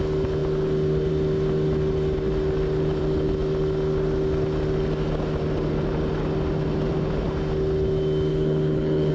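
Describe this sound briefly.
Stock 50cc GY6 single-cylinder four-stroke scooter engine held at full throttle, droning at a steady, unchanging pitch at its 36 mph top speed. Wind rushes over the microphone.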